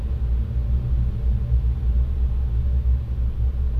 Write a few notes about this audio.
water pumping station. geophone on metallic structure and very small microphones inside. heavy amplified sounds.